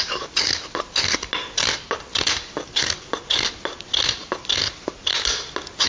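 A second Japanese chisel scraping wood from the edge of a nomi's handle end in short, quick strokes, about three a second. The shaving takes the handle down so the steel hoop can be driven further on.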